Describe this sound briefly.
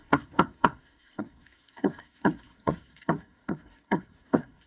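Cleaver chopping herbs on a thick round wooden chopping board.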